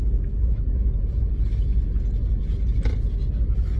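Low, steady rumble inside a car cabin from the car idling while parked, with a short rustle about three seconds in.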